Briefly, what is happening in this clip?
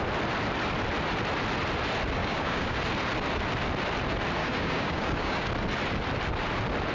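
Wind blasting across the microphone of a camera on a motorcycle at road speed.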